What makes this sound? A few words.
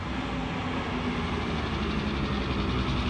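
truck engine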